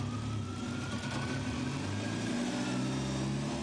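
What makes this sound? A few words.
car engine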